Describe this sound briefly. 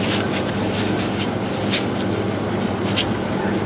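Shop rag rubbing and wiping grime off a 1958 Harley-Davidson Sportster's aluminium crankcase in short scratchy strokes.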